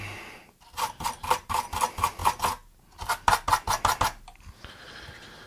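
Brass-bristled brush scrubbing the metal bulb-socket contacts on an instrument-cluster circuit board, in two runs of quick back-and-forth strokes, the first about half a second in and the second just past the middle. The contacts are being lightly cleaned bright for new LED bulb bases.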